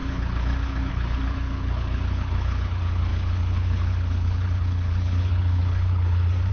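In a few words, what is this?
skid steer engine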